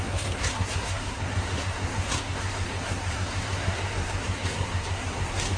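Diesel railcar idling at the platform, a steady low throb with an even pulse, with a few faint sharp clicks over it.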